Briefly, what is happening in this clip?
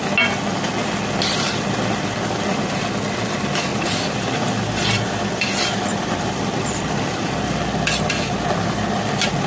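Rice, tomatoes and garlic simmering in a pan with a steady low sizzle, while cooked mussel meat is spooned in from a bowl: scattered sharp clinks of the spoon against the bowl and pan.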